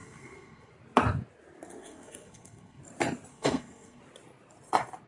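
Hard plastic tool carrying case handled on a tabletop: five short, sharp knocks and clacks as it is turned around and its latches are worked open, two of them close together about three seconds in.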